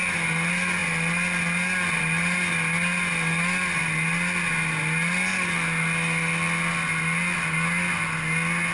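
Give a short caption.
Arctic Cat snowmobile engine running at low, fairly steady revs with a gently wavering pitch, heard from the rider's seat.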